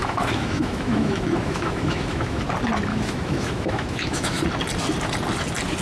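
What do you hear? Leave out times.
Close-up eating sounds: mouth chewing and smacking on chicken biryani, with fingers squeezing and mixing rice on a banana leaf, in a run of short irregular clicks.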